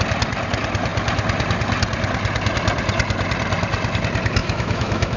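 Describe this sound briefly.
Small diesel engine running steadily, driving the pump of a tubewell boring rig, with a rapid, even run of exhaust beats.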